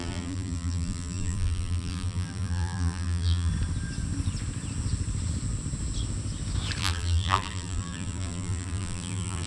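Wind rumbling on the microphone outdoors, with a brief rushing swish just after the start and a couple of sharp clicks near eight seconds.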